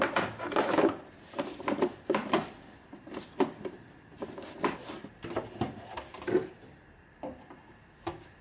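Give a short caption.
Hands handling and pressing plastic engine-bay covers and intake parts into place.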